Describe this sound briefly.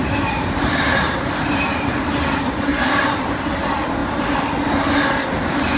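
Double-stack intermodal container train rolling past, its steel wheels clicking and clattering over the rails in a steady continuous run of noise.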